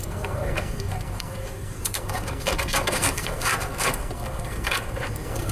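Scattered light clicks and knocks of parts and fittings being handled by hand under the hood, over a steady low hum.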